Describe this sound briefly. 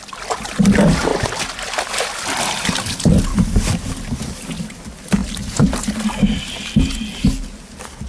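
An angler playing a fish on a fly rod from an inflatable pontoon boat: irregular rustles, knocks and water sounds.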